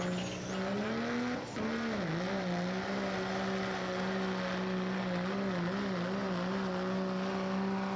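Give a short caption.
Dodge Ram pickup's Cummins inline-six turbodiesel pulling a sled at full throttle.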